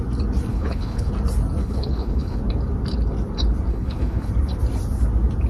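A person chewing a mouthful of food, with small wet clicks and smacks scattered throughout, over a steady low rumble.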